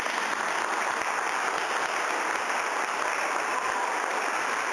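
Applause: a crowd and the choir clapping their hands, a dense, steady clatter of many claps.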